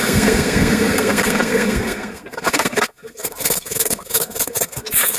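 A steady mechanical hum for about two seconds, then it stops. What follows is a run of sharp metallic clicks and taps as a coil of zigzag sofa springs is handled and struck with a hammer.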